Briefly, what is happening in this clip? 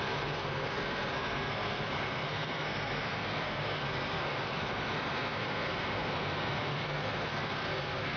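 Wirtgen W2200 cold planer running under load, its diesel engine and cutting drum milling the road surface in a heavy cut: a loud, steady machine din.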